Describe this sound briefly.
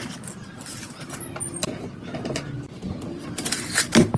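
Hand tools and pine boards being handled on a wooden workbench: scattered knocks, clicks and light scrapes.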